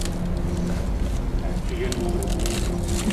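A short, sharp crack right at the start as a buried witchcraft container is broken open, followed by quiet handling and scraping in the dirt over a steady low hum.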